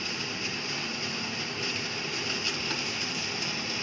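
Steady hiss with a few faint light clicks.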